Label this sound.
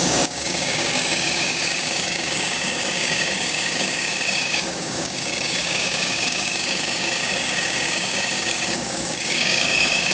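grinder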